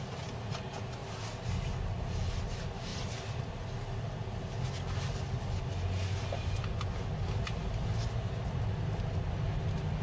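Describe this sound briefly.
Car driving slowly over snow and slush, heard from inside the cabin: a steady low rumble of engine and tyres, with a few scattered sharp clicks and knocks.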